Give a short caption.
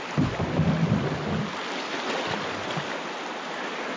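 Rushing whitewater of a brook's class II rapids, a steady hiss around an open canoe.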